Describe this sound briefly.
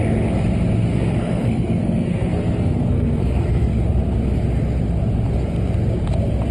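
A large vehicle engine running loudly nearby.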